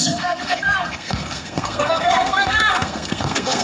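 A basketball being dribbled on an outdoor concrete court, with irregular knocks under faint shouting voices of players and onlookers.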